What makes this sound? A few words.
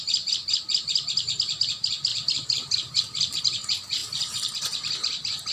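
prinia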